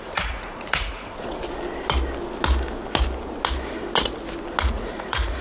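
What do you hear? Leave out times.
An axe knocking pointed wooden stakes into the ground.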